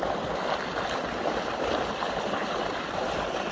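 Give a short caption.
Steady rushing of water, like a pipe pouring a jet into a pond.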